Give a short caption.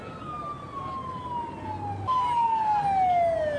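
Emergency vehicle siren wailing: a slow falling tone.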